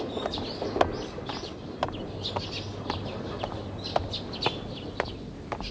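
Footsteps on pavement, about two steps a second, over small birds chirping in the background.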